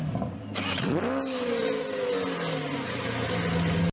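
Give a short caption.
A car engine revving, its pitch sweeping up and down several times.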